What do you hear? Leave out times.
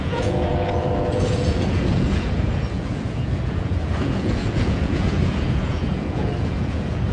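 Train horn sounding a chord of several notes.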